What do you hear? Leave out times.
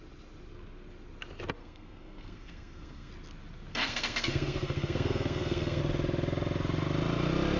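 KTM Duke 200's single-cylinder engine idling low, with a couple of sharp clicks.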